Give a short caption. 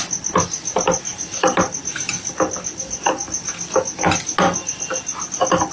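Hands kneading mashed sweet potato dough in a stainless steel bowl.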